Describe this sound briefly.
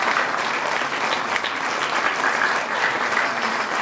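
Theatre audience applauding, a dense, steady clatter of many hands clapping.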